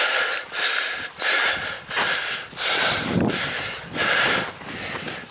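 A person breathing hard while hiking through snow, a loud rushing breath roughly once a second.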